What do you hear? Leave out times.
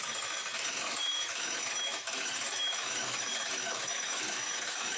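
Homemade hand-cranked pulley scissor lift being wound up under a refrigerator's weight.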